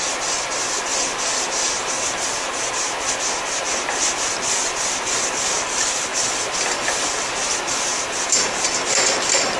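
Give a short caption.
Cloth rag rubbing wood stain into a bare wooden crossbow stock in quick, even back-and-forth strokes.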